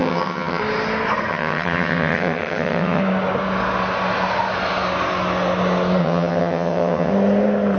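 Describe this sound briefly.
Garrett-turbocharged Honda 1.6 L VTEC B16A1 four-cylinder in a classic Mini, running under power on track with a mostly steady engine note.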